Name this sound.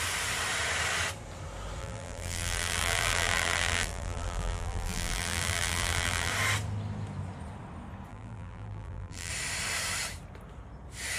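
mouth blowing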